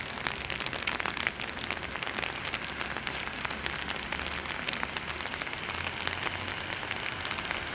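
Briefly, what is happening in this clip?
Steady rain falling, with many small drop hits close by.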